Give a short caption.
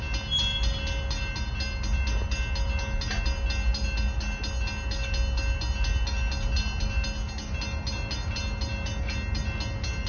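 A steady low rumble with a few knocks as the gate arm is handled and fitted.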